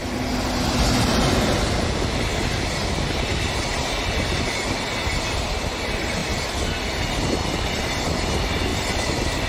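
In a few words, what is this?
freight train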